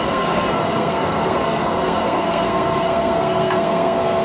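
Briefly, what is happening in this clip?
DART electric train at the platform giving a steady electric hum with several high whining tones.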